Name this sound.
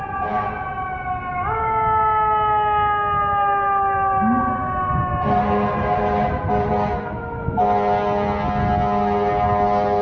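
fire truck siren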